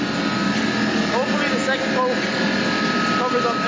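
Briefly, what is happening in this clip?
Sung vocals in repeated rising-and-falling glides, over a steady low hum.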